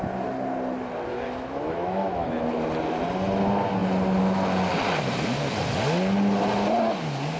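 Yamaha stand-up jet ski's two-stroke engine revving up and down as the rider works the throttle through tight turns, its pitch dropping twice and climbing back. Water spray hisses during the hardest turn near the end, the loudest part.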